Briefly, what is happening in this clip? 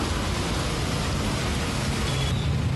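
Heavy rain and wind making a dense, steady hiss.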